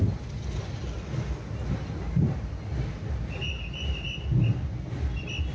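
A vehicle engine running at idle: a steady low rumble with a dull thump about every two seconds. A few brief high chirps sound about halfway through and again near the end.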